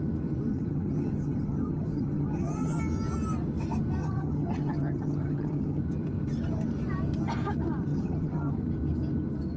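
Steady low rumble inside a Boeing 737 cabin as it taxis with its jet engines at idle, with passengers talking faintly over it.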